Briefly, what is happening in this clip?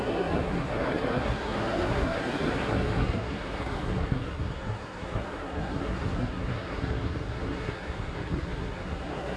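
Ocean surf breaking and washing over rock ledges, swelling louder as each wave comes in, with wind buffeting the microphone as a steady low rumble.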